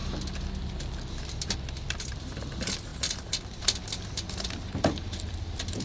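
Light metallic clicks and rattles of small safety chains and the plastic guard of a tractor PTO driveshaft being handled and unhooked, scattered irregularly over a steady low hum.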